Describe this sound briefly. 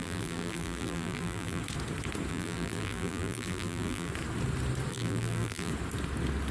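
Wood fire burning down to embers, crackling with irregular sharp pops and snaps.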